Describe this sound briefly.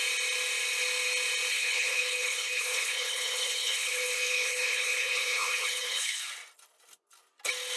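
Metal lathe running under cut as a hand-swung ball-turning radius tool shapes a rounded end on a bar, with a steady whine and cutting noise.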